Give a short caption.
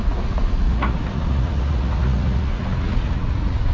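Concrete mixer truck's diesel engine running steadily.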